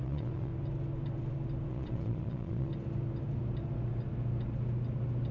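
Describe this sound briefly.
Semi truck's diesel engine holding a steady drone in seventh gear on a downgrade with the engine brake applied, its pitch creeping up slightly.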